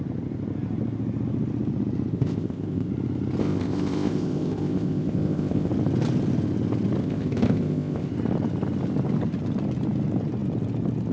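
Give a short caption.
A stream of V-twin touring and cruiser motorcycles riding slowly past, a continuous deep engine rumble that builds a little, with a few short sharp clicks over it.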